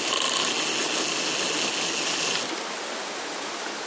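A short mechanical rasping, ratchet-like sound about two and a half seconds long, loudest and most ragged in its first second, then only faint background hiss.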